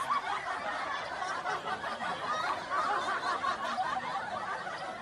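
Many people's voices chattering at once, overlapping so that no single speaker stands out.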